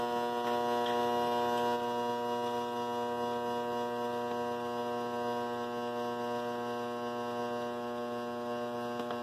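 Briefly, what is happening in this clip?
High-frequency solid-state Tesla coil (about 9 MHz) running continuously.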